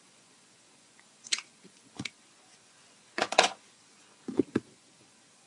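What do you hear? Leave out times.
Handling noise.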